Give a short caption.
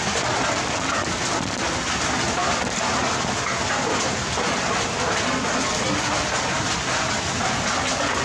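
Steady rain falling, with a dense patter of drops hitting hard surfaces.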